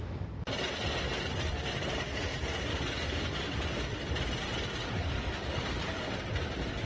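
Gold Striker wooden roller coaster train rumbling steadily along its wooden track.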